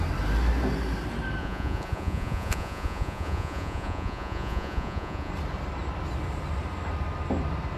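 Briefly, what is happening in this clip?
Diesel engine of a reach stacker running and revving as it lowers a shipping container onto a rail flat wagon.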